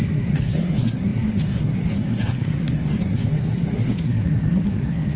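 Passenger train running at speed: a steady low rumble with a few short clicks scattered through it.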